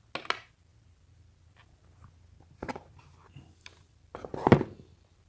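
Handling noise from a leather basketball sneaker being turned over in the hands inside its cardboard box: three short rustling scuffs, about half a second in, about three seconds in, and the loudest about four and a half seconds in.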